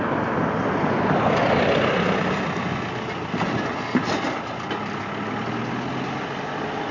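Steady background road-traffic noise, swelling as a vehicle passes about one to two seconds in, with a few short clicks near the middle.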